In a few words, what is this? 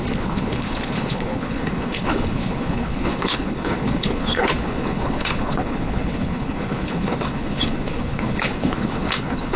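plastic bag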